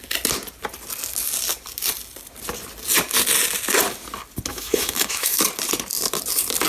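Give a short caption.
Cardboard phone packaging handled and opened: scattered taps and clicks as boxes are gripped and slid apart, with rustling and tearing of the packaging.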